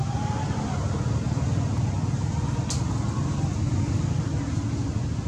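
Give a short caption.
Steady low rumbling noise throughout.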